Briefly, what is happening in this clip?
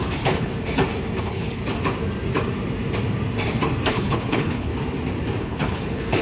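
Train of passenger coaches rolling slowly out of the station behind a diesel locomotive. The wheels clack irregularly over rail joints and points above a steady low rumble.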